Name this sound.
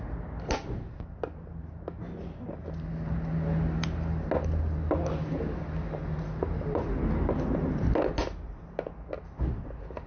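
earbud case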